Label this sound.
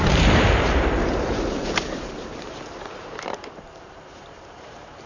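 bang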